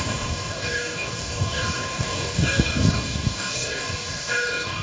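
Frisco 1630, a 2-10-0 steam locomotive, working slowly: spaced exhaust chuffs about a second apart over a steady hiss of steam, with low rumbling from the moving engine.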